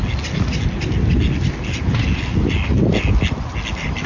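Mallard ducks quacking, a cluster of short quacks about three seconds in, over a low steady rumble.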